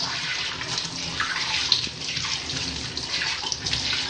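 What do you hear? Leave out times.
Tap water running into a stainless steel kitchen sink, with hands splashing under the stream as they rinse dishwashing-powder suds off the scrubbed sink.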